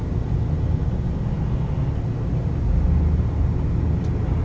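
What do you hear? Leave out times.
Steady low rumble of background room noise.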